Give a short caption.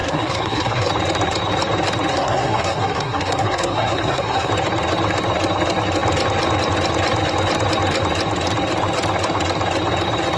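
Domestic sewing machine running steadily, stitching a top-stitch seam through four thick layers of a fabric bag handle with an even, rapid rhythm of needle strokes.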